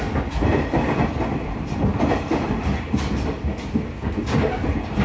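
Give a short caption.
Interior running sound of a JR KiHa 110 series diesel railcar on the move. A steady low rumble from the car's engine and running gear is heard, with the wheels clicking repeatedly over rail joints.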